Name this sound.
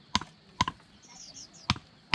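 brick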